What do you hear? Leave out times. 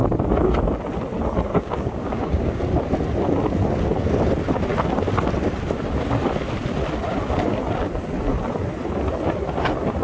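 Strong, gusty storm wind buffeting the microphone: a steady low rumbling rush.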